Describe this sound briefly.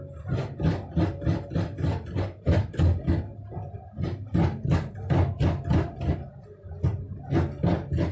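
Coconut meat being scraped out of the shell by hand on a grater.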